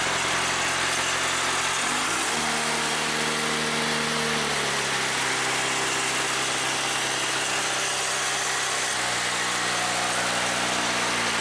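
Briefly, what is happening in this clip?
Four-cylinder John Deere diesel engine on a Compton nut and prune tree-shaker harvester running steadily. Its note steps up and down in pitch several times.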